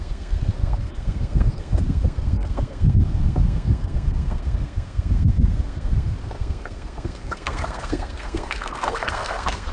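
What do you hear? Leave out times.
Low, steady rumble of wind and water around a small aluminium fishing boat.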